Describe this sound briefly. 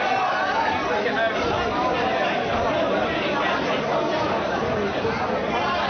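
Ringside crowd of boxing spectators chattering and calling out, many voices overlapping at a steady level in a reverberant hall.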